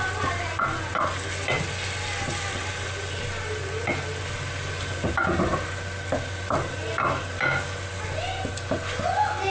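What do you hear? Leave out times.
Wooden spatula stirring minced meat frying in oil in a metal karahi, with irregular knocks and scrapes against the pan over a low sizzle.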